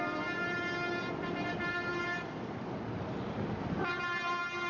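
A horn sounding in long, steady, multi-toned blasts: one held note stops about two and a half seconds in, and after a short break a second blast begins about four seconds in.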